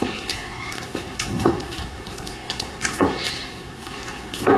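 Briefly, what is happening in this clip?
Hands kneading and squeezing soft butter in water in a glazed clay dish: irregular small squelches, drips and splashes. The butter is being washed to press out its buttermilk, a step repeated until the water stops turning white.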